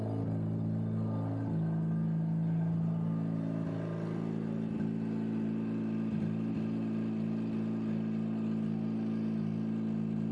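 Freshly rebuilt turbocharged Mazda 13B rotary engine of a 1991 RX-7 idling steadily on its first run after the rebuild.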